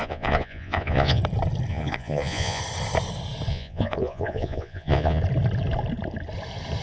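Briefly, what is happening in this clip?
A scuba diver breathing through a regulator underwater.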